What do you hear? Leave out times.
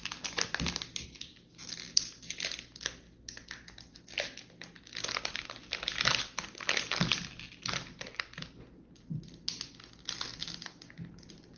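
Foil booster pack wrapper crinkling and tearing as it is opened and handled, in irregular crackly bursts with a few short pauses.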